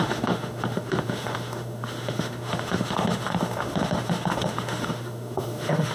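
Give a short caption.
Silicone spatula stirring a thick, wet milky mixture in a plastic tub, making irregular wet slaps and clicks against the plastic.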